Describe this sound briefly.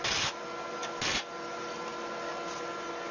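Sharp, irregular metallic clanks and clicks of hand tools and parts on the metal cutter head of a Munckhof vine trimmer during belt maintenance, some in quick pairs. Under them runs a steady shop hum with several tones.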